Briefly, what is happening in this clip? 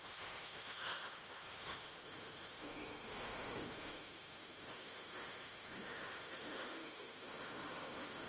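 Mountain waterfall pouring down a rock face into a pool: a steady rushing hiss of falling water.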